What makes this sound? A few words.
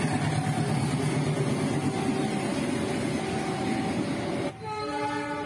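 train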